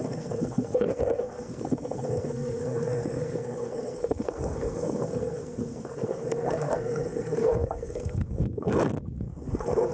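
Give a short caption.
Muffled underwater water noise picked up by a submerged camera.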